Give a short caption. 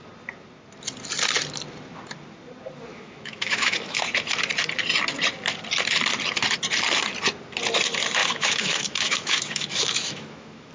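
Puppies playing and wrestling over toys.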